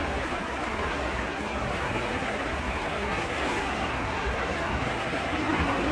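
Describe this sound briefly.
Steady rush of sea water washing in the strait, with a low rumble underneath; it swells slightly a few times.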